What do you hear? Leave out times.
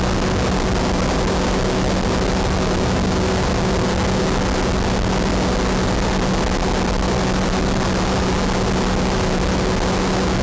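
Microlight trike's engine and propeller droning steadily in flight, with loud wind rush over the microphone. The engine's note shifts slightly now and then.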